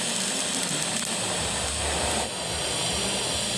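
TIG welding arc hissing steadily, with one sharp click about a second in.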